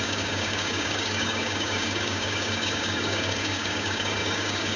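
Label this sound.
lathe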